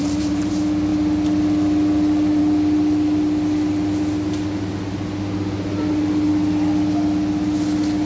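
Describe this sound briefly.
Steady electric hum of an air cooler's fan motor, with one strong held tone over a lower drone.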